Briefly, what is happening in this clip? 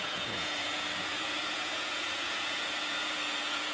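Electric hand mixer running at a steady speed, its beaters whipping cake batter in a plastic bowl: an even motor whine with whirring hiss.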